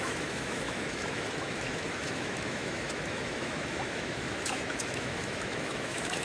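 Shallow river running over a stony bed: a steady rushing of water, with a few faint clicks about four seconds in.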